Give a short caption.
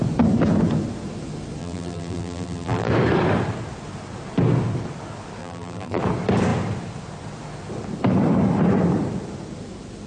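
Sharp thuds and slaps of a Bajiquan two-person application drill, from strikes landing, feet stamping and bodies colliding. There are about nine impacts at irregular intervals, some in quick pairs, several with a short rumbling tail, over a steady tape hiss.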